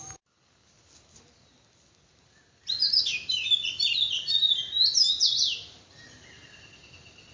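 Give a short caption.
Birds calling.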